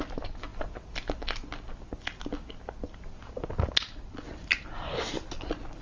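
Close-miked chewing of soft cream cake: a steady run of small wet mouth clicks, with a couple of louder noises about three and a half and four and a half seconds in.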